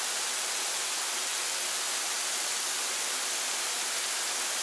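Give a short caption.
Waterfall: a steady, even rush of falling water, unchanging throughout, with its weight in the hiss rather than the low rumble.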